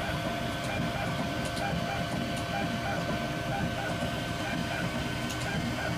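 3D printer running mid-print: its stepper motors give short whining tones that keep changing pitch as the print head moves, over a steady hum, with a few faint clicks.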